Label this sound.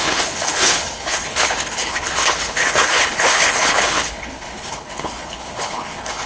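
packing paper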